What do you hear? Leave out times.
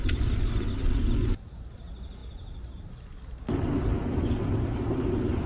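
Low rumble of wind and road noise on the camera microphone while cycling along a street, with a couple of light clicks. The level drops and rises abruptly several times.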